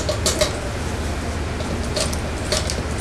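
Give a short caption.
Industrial sewing machine with a steady low hum and about a dozen sharp, irregularly spaced clicks as mink-coat fabric is stitched a little at a time and handled under the presser foot.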